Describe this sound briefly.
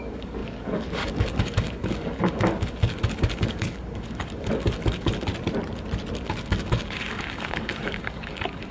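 Silicone spatula stirring and scraping a thick chili-paste sauce in a glass bowl: a steady run of small clicks and wet smacks.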